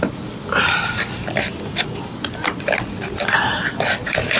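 Paperboard box being handled and its tuck flap pried open by hand: scattered clicks and crinkles of card, with a denser run of louder crackles near the end.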